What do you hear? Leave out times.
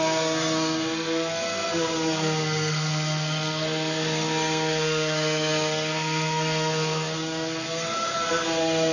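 The cutting tool of a CNC flatbed cutting plotter running steadily as it cuts graphite gasket sheet, a buzzing hum.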